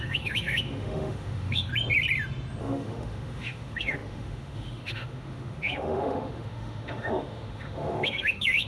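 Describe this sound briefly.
Caged red-whiskered bulbuls calling and singing in short, quick phrases, one after another, sparring back and forth. A steady low hum runs underneath.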